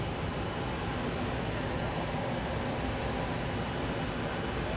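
Steady cockpit noise of a private jet in flight: an unbroken rush of airflow and engine sound, heard from inside the flight deck.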